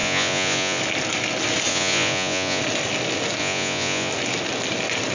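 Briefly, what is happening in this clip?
Chicken leg pieces sizzling in oil in a frying pan, a steady hiss.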